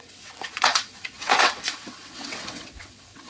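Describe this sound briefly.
Scattered handling noises.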